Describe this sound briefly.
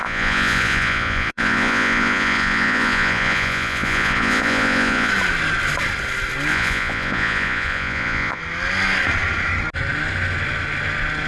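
Snowmobile engine running under way, revving up and down again and again as the throttle is opened and eased off, over a steady hiss of track and snow.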